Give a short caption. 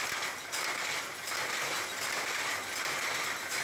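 Power looms weaving: a loud, steady, rhythmic mechanical clatter that repeats with each weaving cycle and runs on without a break.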